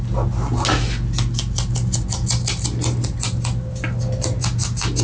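A quick run of small, sharp clicks, about five a second, from hand crafting tools worked on paper, over a steady low hum.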